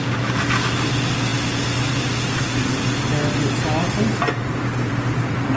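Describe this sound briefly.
Sliced potatoes and onions sizzling in a frying pan over a gas burner as they brown toward blackened edges, with a steady low hum underneath.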